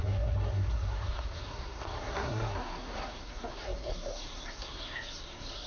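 Countryside ambience: a bird repeats a short, low three-note hoot every few seconds over a dense high chirring of insects and birds that grows toward the end. A deep low rumble at the start fades away over the first two seconds, and a brief rustle of vegetation comes about two and a half seconds in.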